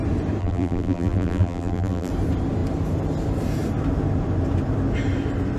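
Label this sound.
vehicle interior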